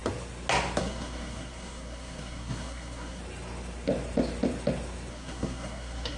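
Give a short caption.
A plastic measuring cup scooping flour from a plastic tub and tipping it into a mixing bowl gives scattered light knocks and taps.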